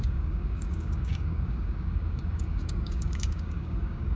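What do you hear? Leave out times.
.380 ACP cartridges clicking one by one into a Bersa Thunder 380's magazine as it is loaded by hand, over a steady low rumble.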